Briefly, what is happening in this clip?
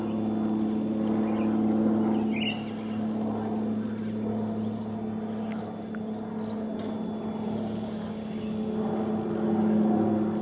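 Steady motor hum: a low drone with several even overtones that holds its pitch.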